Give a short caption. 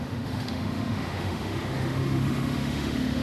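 Street traffic: motor vehicles passing on a city road, a low engine hum that swells and fades several times.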